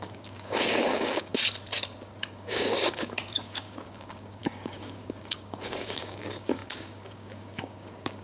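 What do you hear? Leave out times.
Close-miked eating of braised duck head.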